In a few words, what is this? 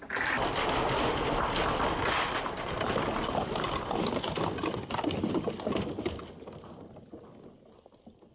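rolling balls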